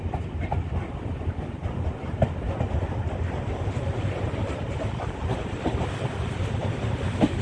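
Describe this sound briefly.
Heritage railway passenger carriage running along the track, heard at an open window: a steady low rumble of wheels on rail with irregular clickety-clack clicks as the wheels pass over rail joints.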